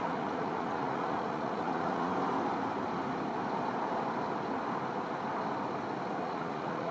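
Steady highway traffic noise: a continuous hiss of tyres on the road with no single vehicle standing out.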